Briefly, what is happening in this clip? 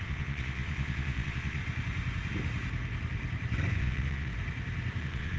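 Sport motorcycle engines.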